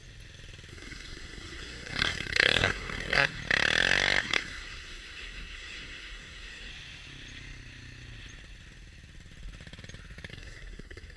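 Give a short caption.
Utility ATV's engine running as it rides along a snowy trail, heard from on board.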